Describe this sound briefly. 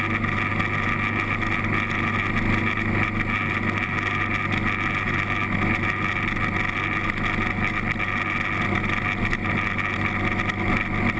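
Honda CRF1000L Africa Twin's parallel-twin engine running steadily at cruising speed on the road, with wind rush over the microphone.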